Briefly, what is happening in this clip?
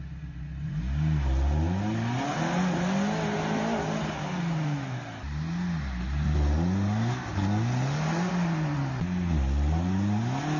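Suzuki Samurai engine running under hard load.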